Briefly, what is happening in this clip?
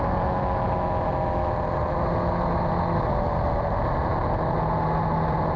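Sport motorcycle cruising at highway speed: a steady engine drone under wind and road rush, its pitch drifting slightly as the speed holds.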